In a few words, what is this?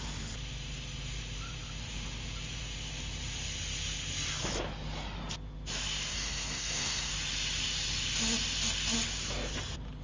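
airbrush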